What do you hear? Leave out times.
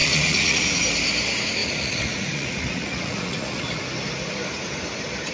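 Koleje Dolnośląskie SA135 diesel railcar pulling away past the platform: engine drone and wheel-on-rail rumble.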